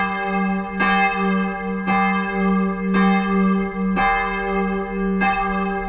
At the church of hosingen on a fresh cold and wind summer evening. The sound of the evening bells. If you listen careful you can hear the swinging of the bells before and after they chime.
Hosingen, Kirche, Abendglocken
Bei der Kirche von Hosingen an einem kalten und windigen Sommerabend. Das Läuten der Abendglocken. Wenn Du sorgfältig hinhörst, dann kannst Du das Schwingen der Glocken vor und nach dem Schlag hören.
Hosingen, église, carillon du soir
A l’église d’Hosingen, un soir d’été frais et venteux. Le son du carillon du soir. En écoutant attentivement, on entend le bruit du balancement des cloches avant et après le carillon.
Hosingen, Luxembourg, 12 September, 18:47